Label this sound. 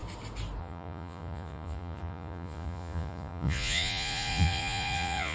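electric screwdriver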